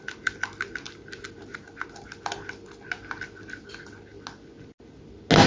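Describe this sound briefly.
Silicone spatula stirring custard in a saucepan as it thickens into pastry cream: soft, irregular scraping and squishing over a faint steady hum.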